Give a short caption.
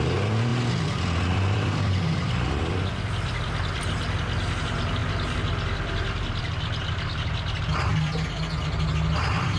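Heavy truck engines running and revving, their pitch rising and falling under load.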